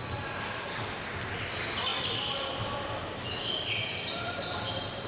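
Basketball game court sound in a large hall: a basketball being dribbled over a steady background of voices, with short high-pitched sneaker squeaks on the court floor, most of them in the second half.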